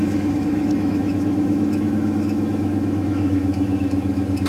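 V8 engine of a rat-rod pickup idling steadily through short open header pipes, with one brief loud burst near the end.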